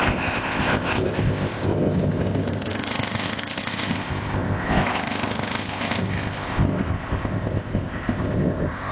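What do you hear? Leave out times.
A fire engine's diesel engine running as it drives away.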